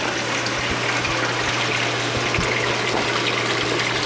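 Steady sound of running, splashing water from a backyard pool and spa, with a low steady hum underneath.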